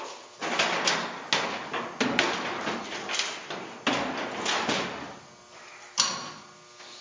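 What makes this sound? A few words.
engine hoist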